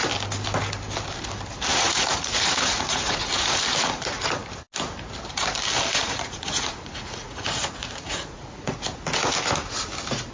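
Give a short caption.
Wrapping paper and ribbon rustling and crinkling in irregular bursts as two ribbons are pulled tight and tied into a bow around a paper-wrapped bouquet.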